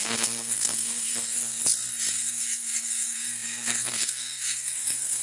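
Handheld rotary power tool with a red abrasive disc running against a rusty steel wheel hub, scouring off the rust. A steady whine with a scratchy hiss, its pitch shifting about four seconds in.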